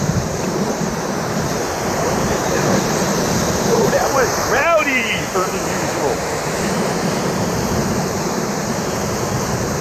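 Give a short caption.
Whitewater rapids rushing around an inflatable raft: a steady, even noise of churning river water.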